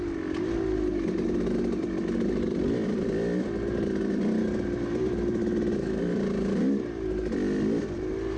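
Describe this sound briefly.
Dirt bike engine running under load, its revs rising and falling again and again as the rider works the throttle along a twisting trail.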